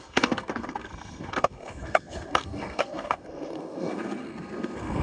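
Skateboard on rough concrete: a run of sharp clicks and knocks as the rider steps on and pushes off, then the wheels rolling with a rumble that builds and is loudest near the end.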